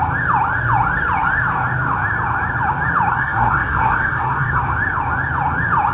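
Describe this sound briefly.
Night watchman's motorcycle siren warbling.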